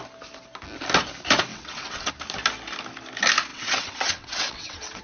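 Cardboard doll box being opened and its clear plastic blister tray handled: irregular clicks and crinkles of card and plastic.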